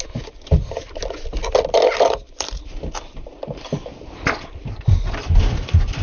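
Handling noises: scattered knocks, clicks and rustling as someone moves equipment about on a basement floor.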